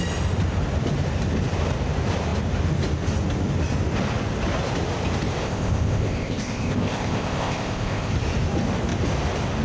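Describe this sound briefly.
CSX freight train of autorack cars rolling past: a steady rumble of steel wheels on rail with clacking over the joints.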